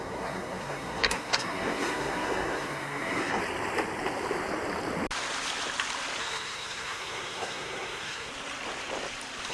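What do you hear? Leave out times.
Steady rush of seawater washing and splashing against shore rocks, mixed with wind on the microphone.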